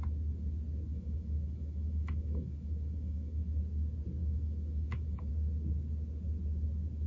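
A few sharp key clicks from a NuPhy Air75 V2 low-profile mechanical keyboard, some in quick pairs of press and release, every two to three seconds, over a steady low hum.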